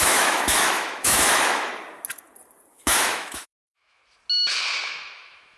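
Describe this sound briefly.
Rapid gunfire.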